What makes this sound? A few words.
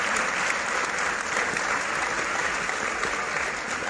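applause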